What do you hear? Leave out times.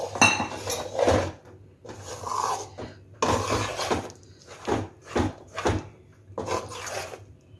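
A metal spoon stirring and scraping a thick, pasty besan-and-sugar-syrup mixture around a metal kadhai, in a run of irregular scraping strokes with light clinks against the pan.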